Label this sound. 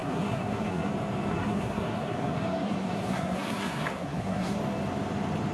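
fire truck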